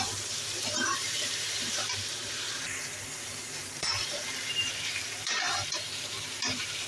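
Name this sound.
frying food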